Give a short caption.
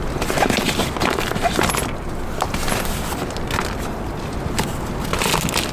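Hands handling a fabric wet-wipe and tissue case: rustling with scattered light clicks and taps as a wipe is pulled out and the case is turned over and opened.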